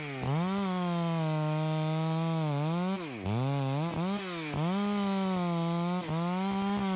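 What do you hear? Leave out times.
Two-stroke chainsaw revving up and cutting the felling notch into a standing pine trunk at full throttle, its pitch dipping and recovering as the chain bites.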